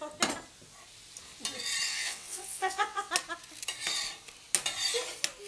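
A utensil stirring in a kitchen vessel, with scraping stretches and a few sharp clinks.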